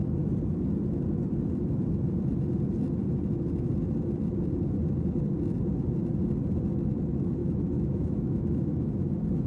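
Boeing 737-800 in flight, heard inside the passenger cabin: a steady, deep rush of jet-engine and airflow noise with no change.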